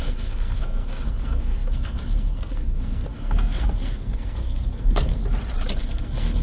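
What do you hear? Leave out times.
Low rumble inside the cab of a Toyota four-wheel-drive driving over a rough dirt track, with a few sharp knocks and rattles from the bumpy ground.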